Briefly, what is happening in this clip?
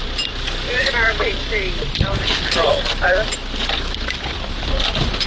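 Inside a 4WD driving slowly over a rough dirt fire trail: a steady low engine drone under a constant run of rattles, clicks and knocks as the vehicle bumps along.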